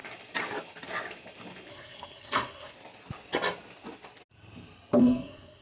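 Metal ladle scraping and stirring in a karahi of simmering chicken curry: a few short scrapes over a faint steady hiss. About four and a half seconds in there is one louder, sharper sound with a brief ring.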